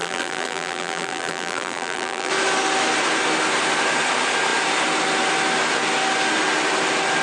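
Steady machine whir with several held tones from a running Mazak Quick Turn Nexus 200 II CNC lathe, unchanging throughout.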